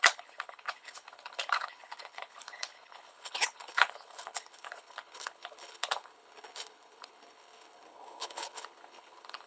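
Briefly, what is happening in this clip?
Sharp clicks and scrapes of a screwdriver on the terminal screws of a NEMA 6-50 receptacle as the wires are tightened down.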